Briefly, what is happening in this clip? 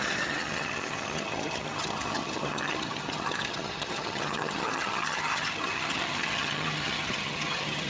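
Old electric motor of a model ÖBB 1044 electric locomotive whirring as it pulls away, with a faint rising whine early on; the owner calls its departure sound very strange because of the old motor.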